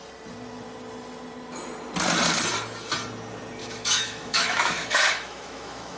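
Roll forming machine's motor hums on about half a second in, then a run of loud metallic clanks and rattles of steel roofing sheet in the rollers, in four or five bursts over about three seconds.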